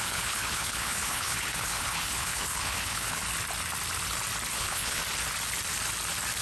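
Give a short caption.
Cooking oil sizzling steadily around pieces of red snapper frying in a pan.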